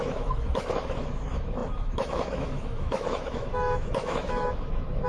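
Car horns honking in short, repeated toots over loud, steady traffic and engine noise, with two clear toots in quick succession past the middle.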